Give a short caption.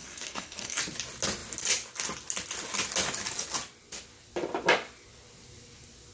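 Cardboard shipping box being cut open and unpacked by hand: irregular crackling, rustling and tearing of plastic wrap, packing tape and cardboard flaps.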